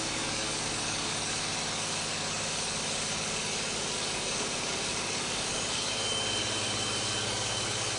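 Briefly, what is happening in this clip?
John Deere 8.1L inline six-cylinder marine diesel running steadily at full throttle under dyno load. Its speed is slowly pulled down from about 2300 to about 1900 rpm as the load rises toward peak torque.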